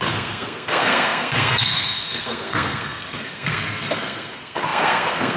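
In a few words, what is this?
basketball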